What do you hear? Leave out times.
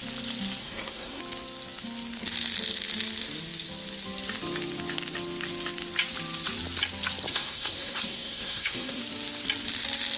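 Hot oil sizzling and spitting in a miniature steel pot as whole spices and sliced onions fry, with sharp clicks from a small spoon stirring. The sizzle swells in loudness a few times.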